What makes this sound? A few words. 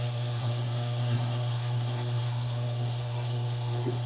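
hum and tools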